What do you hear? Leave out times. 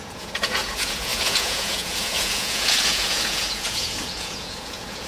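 A felled dead tree going over. The hinge wood cracks and pops.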